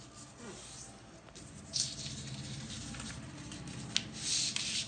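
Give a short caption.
A sheet of printed paper being handled and folded on a wooden tabletop: uneven rustling and sliding, with occasional sharp taps and creases.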